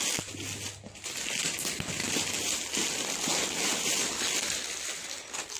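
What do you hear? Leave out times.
Red metallic foil gift wrap crinkling and tearing as it is pulled off a cardboard box, with a few sharp clicks among the rustle.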